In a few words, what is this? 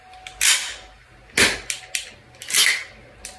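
airsoft gun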